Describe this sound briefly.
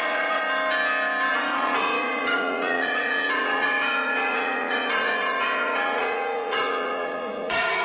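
The new ring of church bells in E-flat major, cast by Ecat, swinging and sounding together in rapid, overlapping strikes, loud and close in the bell chamber.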